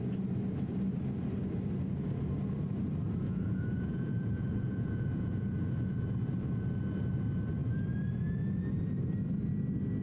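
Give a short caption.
Cabin sound of a Boeing 767-300 on its takeoff roll.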